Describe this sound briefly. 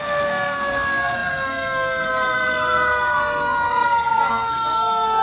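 Fire truck sirens as the apparatus pull away. One siren winds slowly down in pitch the whole time.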